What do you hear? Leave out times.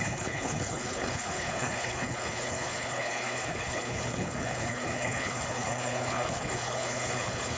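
STIHL SR 420 backpack mist blower running steadily: its small two-stroke engine drones evenly alongside the rushing air of the blower fan as it sprays.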